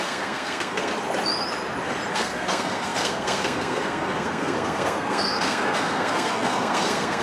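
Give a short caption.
Freight cars rolling past on steel wheels: a steady loud rumble with the clickety-clack of trucks over rail joints.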